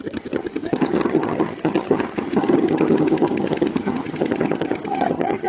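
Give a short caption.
Paintball markers firing in rapid strings, a dense run of fast pops that keeps going almost throughout, with players' shouted calls mixed in.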